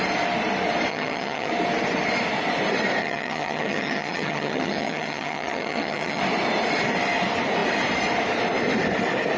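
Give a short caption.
Container wagons of a freight train rolling past at close range: a steady, loud rumble and clatter of steel wheels on the rails.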